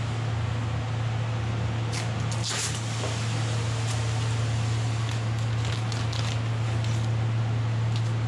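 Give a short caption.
Steady low hum of a ventilation fan, with plastic sheeting crinkling and masking tape being pulled and pressed down by hand.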